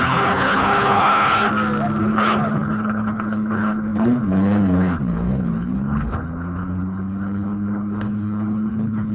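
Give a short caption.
Old street banger car's engine heard from inside the cabin, revving up and down as it drives.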